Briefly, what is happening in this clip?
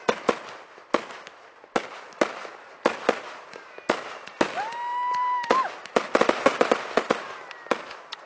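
Fireworks display: aerial shells bursting in a series of sharp bangs.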